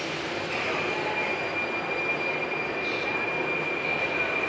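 Metro train running unseen in the tunnel or along the station: a steady rumbling noise with a single steady high squealing tone that sets in about a second in.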